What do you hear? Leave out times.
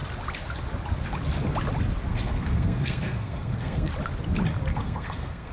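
Outdoor ambience on the water: a steady low wind rumble on the microphone with many short scattered ticks and chirps over it.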